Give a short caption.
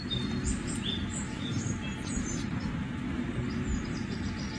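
Small birds chirping and calling in short high notes over a low steady background rumble.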